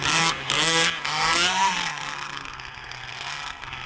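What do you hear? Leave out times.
FG large-scale RC truck's 27cc two-stroke gas engine with a tuned pipe, revved up and down in several quick throttle bursts.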